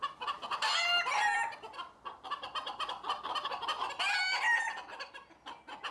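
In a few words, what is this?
rooster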